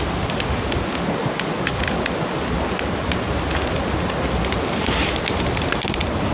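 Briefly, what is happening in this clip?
Small wood fire of kindling and thin twigs crackling, with sharp snaps and pops scattered irregularly throughout: a fire just catching from a tinder bundle.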